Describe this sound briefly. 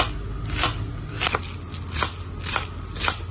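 Kitchen knife slicing cabbage on a bamboo cutting board.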